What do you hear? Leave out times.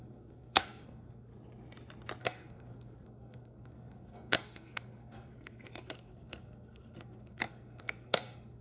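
Hard plastic clicks and snaps from a Blu-ray keepcase and its disc hubs as the discs are handled: about a dozen sharp, irregular clicks, some in quick pairs, over a faint steady low hum.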